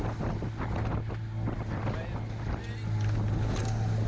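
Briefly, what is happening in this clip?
Small boat's outboard motor running at a steady hum, with heavy wind buffeting the microphone and choppy water against the hull.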